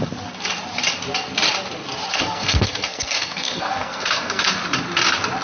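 Battery-powered toy fishing game running, its motorised pond turning with a busy clicking and rattling, mixed with handling knocks; a sharp knock about two and a half seconds in.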